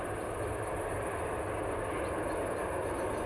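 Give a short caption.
Airbus A310-304F freighter's General Electric CF6-80C2 turbofans running at taxi power: a steady jet hiss and rumble that slowly grows louder.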